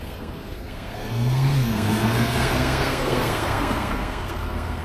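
A motor vehicle accelerating past on the road: about a second in its engine note rises and then holds, over a rush of tyre and road noise that peaks and fades away over the next few seconds.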